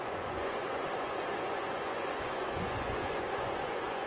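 Electric fan running steadily: an even, constant rush of air noise.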